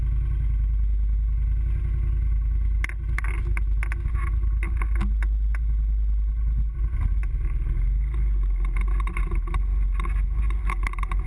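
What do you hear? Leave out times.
An ATV engine running steadily as the quad rides over a rough, rutted dirt trail, with scattered knocks and rattles throughout.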